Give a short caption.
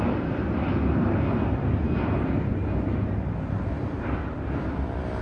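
Jet engines of an Air Canada narrow-body twin-jet airliner at takeoff power as it climbs away after departure.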